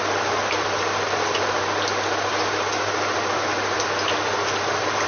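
Steady background hiss with a few faint, scattered clicks from a person eating rice by hand off a steel plate: fingers mixing the food and chewing.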